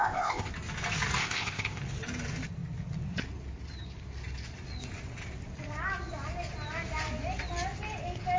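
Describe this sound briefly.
Voices talking faintly outdoors over a low steady rumble.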